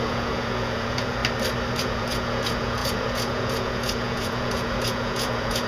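Steady room hum, joined about one and a half seconds in by a regular run of short, sharp ticks, about three or four a second, as whitening shampoo is squirted from a nozzled applicator bottle into a wet dog coat.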